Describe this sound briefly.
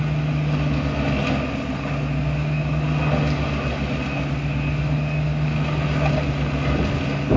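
Diesel engines of a wheel loader and a Willibald MiniShark mobile shredder running steadily, with slow swells in engine pitch and a couple of sharp knocks.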